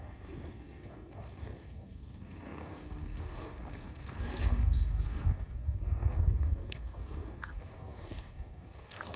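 Water sloshing and lapping around a person wading deep through floodwater, with a few faint splashes and a low rumble swelling in the middle.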